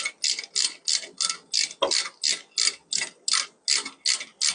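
Hand socket ratchet worked in quick, even back-and-forth strokes, its pawl clicking about three times a second as it runs a crash-bar mounting bolt into the engine's aluminium casing. The bolt is being drawn in gradually and is not yet tight.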